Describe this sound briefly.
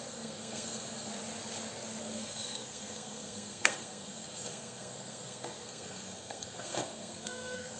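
Wooden spatula stirring and tossing boiled rice into spiced masala in a kadai over a low flame, with a faint steady sizzle.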